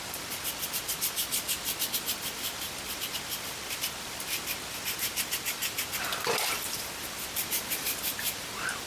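Vintage Gillette double-edge safety razor scraping stubble through shaving lather on a cross-grain pass: quiet runs of short, crisp rasping strokes, several a second. One brief louder noise comes about two-thirds of the way through.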